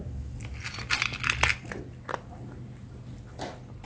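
A cat chewing and crunching dry kibble from a stainless steel bowl: irregular crunches, thinning out after about two seconds.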